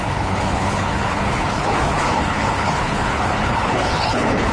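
Keikyu New 1000 series electric train running, heard inside the passenger car on the side of its Toyo hybrid SiC VVVF inverter: a steady rumble of wheels on the rails with a steady electric hum.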